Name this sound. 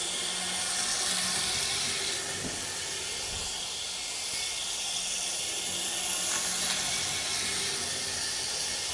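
toy train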